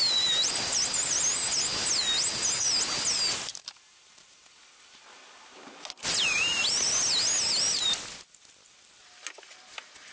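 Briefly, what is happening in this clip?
Flexible-shaft rotary tool with a small grinding stone grinding the steel of a cleaver's hanging hole: a high whine that wavers up and down in pitch as the stone bites.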